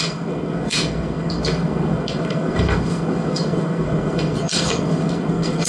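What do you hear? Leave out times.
Small metal parts of a camera quick-release system clicking and clinking as they are handled and set down on a tile floor. The clicks are scattered and single.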